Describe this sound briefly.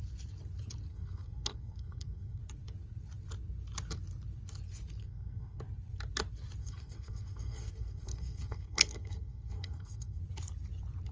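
Scattered small clicks, taps and rustles of gloved hands and a small screwdriver working inside an open MacBook Air.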